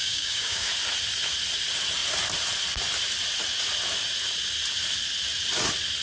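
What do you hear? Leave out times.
A steady, high insect hiss.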